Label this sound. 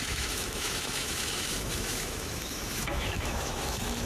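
food packing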